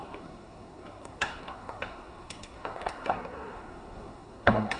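Scattered light clicks and metallic clinks from a hand-held stovetop sandwich toaster's long steel rod handles and plates as it is closed, with a louder knock near the end.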